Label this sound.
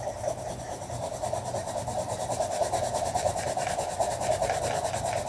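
colored pencil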